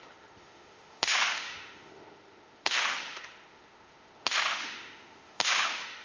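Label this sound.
gunshot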